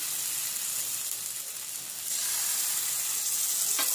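Thin rava dosa batter sizzling on a hot flat tawa over a high flame: a steady hiss that grows louder about two seconds in, with a light click near the end.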